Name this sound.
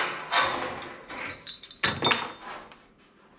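sheet metal brake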